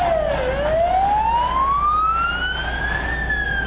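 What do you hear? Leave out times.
Emergency vehicle siren in a slow wail.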